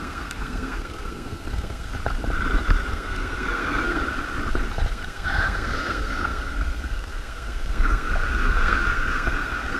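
Wind rumbling on the microphone of a camera carried down a ski slope, with a steady hiss from a snowboard sliding over the snow and a few faint clicks.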